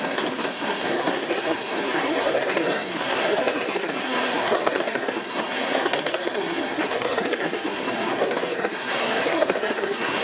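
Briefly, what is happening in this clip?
A long train of empty coal cars rolling steadily past, a continuous rumble with the wheels clicking over the rails.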